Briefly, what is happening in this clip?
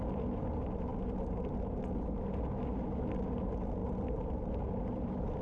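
Gravel bike on MAXXIS Rambler 700x40C tubeless tyres running fast downhill on a rough gravel road: a loud, steady rumble of tyres on gravel, with small rattles from the bike and wind noise on the action camera's microphone.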